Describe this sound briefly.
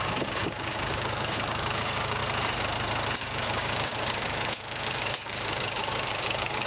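A 1954 Farmall Super M-TA tractor's four-cylinder engine starting.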